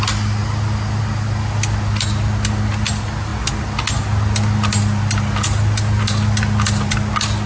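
A length of PVC pipe being recut, giving about twenty sharp, irregular clicks that come closer together in the second half. A steady low hum runs underneath.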